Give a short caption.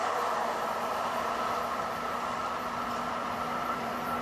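NJ Transit electric-hauled passenger train passing close by at speed: steady loud rumble of wheels on rail with clickety-clack over the rail joints.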